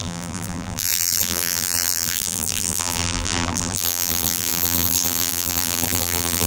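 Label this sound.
aerosol spray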